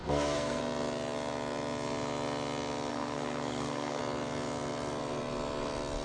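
Queen Mary 2's ship's horn sounding one long, steady, deep blast that starts suddenly just after the start.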